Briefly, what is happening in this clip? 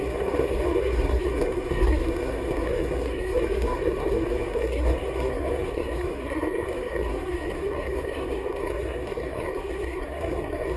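Steady wind and road rumble on a road bike's handlebar-mounted camera while riding uphill: a constant muffled rush with a low rumble and no clear events.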